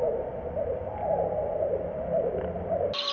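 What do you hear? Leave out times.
Honeybees buzzing in slowed-down audio, heard as a low, wavering drone.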